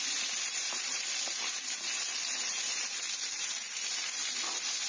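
Hot oil sizzling in a frying pan as steamed potato and carrot cubes are tipped in among frying onion and curry leaves, a steady hiss with a few faint spatula scrapes.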